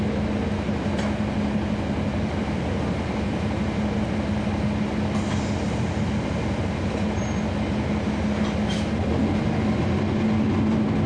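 2012 NABI 40-SFW transit bus with a Cummins ISL9 diesel engine, heard from inside while under way. The engine and driveline give a steady low drone that grows louder over the last few seconds.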